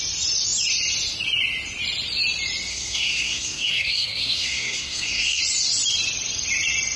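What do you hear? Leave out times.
Many songbirds singing at once: a dense, unbroken mix of high chirps and fast trills.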